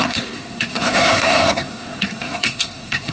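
Craft knife blade drawn along a ruler edge, scraping through a stack of paper pages on a cutting mat in short rasping strokes, with several sharp clicks between them.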